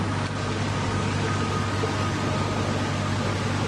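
Steady hiss with a low hum underneath: the background noise of an indoor swimming pool, its water and machinery.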